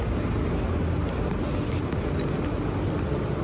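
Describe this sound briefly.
Steady city traffic rumble, with a few brief high chirps over it.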